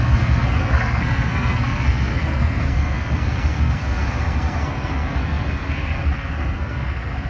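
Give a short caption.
Freight train rolling away down the track: a steady low rumble and clatter of freight-car wheels on the rails that slowly fades.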